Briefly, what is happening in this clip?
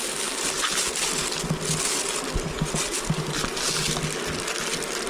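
A swarm of wild honey bees buzzing steadily around their opened nest, with a few sharp crackles and knocks over the hum.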